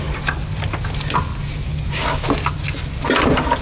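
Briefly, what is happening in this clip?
Scattered clicks and knocks of hard plastic and metal parts being handled and fitted as a plastic intake manifold is set in place on a Ford 4.6 L V8, over a steady low hum.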